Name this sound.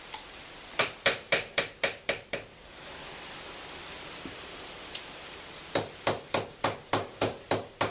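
mallet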